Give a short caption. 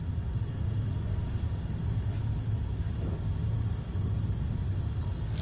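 Night ambience.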